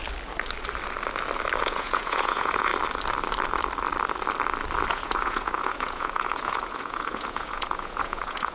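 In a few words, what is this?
camping stove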